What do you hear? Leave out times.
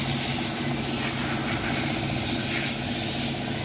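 A steady low machine hum, like an engine or transformer running.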